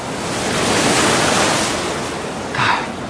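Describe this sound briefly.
Sea surf.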